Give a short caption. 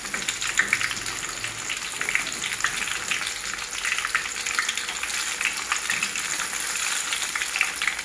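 Battered banana fritters deep-frying in hot oil in a wok: a steady, dense crackling sizzle.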